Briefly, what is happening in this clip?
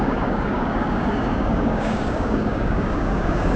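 Street traffic: a steady road noise of cars driving past, swelling louder several times as vehicles pass close by.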